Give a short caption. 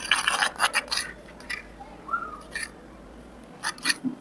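Metal spoon stirring and scraping a thin wet paste against the inside of a terracotta clay bowl, in short bursts of scratchy scraping with pauses between.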